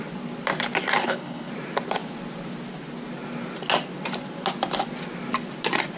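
Batteries being loaded into a hobby RC car's handheld transmitter: a dozen or so irregular, sharp plastic clicks and clacks as the cells are pressed into the battery compartment and the transmitter is handled.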